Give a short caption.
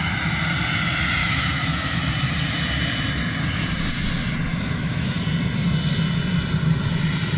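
Fixed-wing aircraft engine running steadily as the plane flies past.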